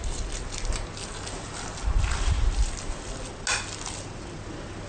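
A spoon stirring and mashing raw minced-beef filling in a bowl, with wet, crackly squelching. There is one sharp click of the spoon against the bowl a little under three and a half seconds in.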